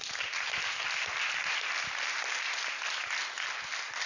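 Audience applauding, many hands clapping together; it builds quickly and eases off near the end.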